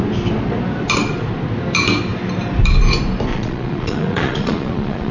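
Metal utensils clinking against dishes: several separate sharp clinks, with a heavier knock about two and a half seconds in.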